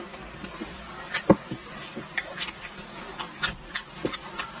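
Scattered small clicks and taps of eating with chopsticks, one sharper click about one and a half seconds in.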